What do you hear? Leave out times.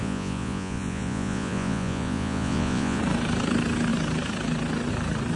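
Military helicopter running on the ground, its engine and rotor making a loud, steady noise.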